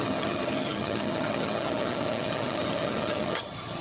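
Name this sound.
file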